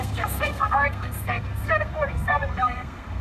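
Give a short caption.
A woman speaking through a handheld megaphone, over a steady low rumble of road traffic.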